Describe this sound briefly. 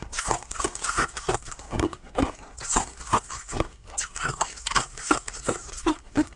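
Hard ice cubes being bitten and chewed, a fast, continuous run of sharp crunches and crackles with brief pauses.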